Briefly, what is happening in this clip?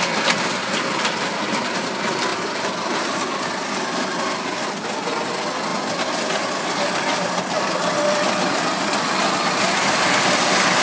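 O gauge tinplate model train running on three-rail track: motor whirring and wheels clicking over the rail joints.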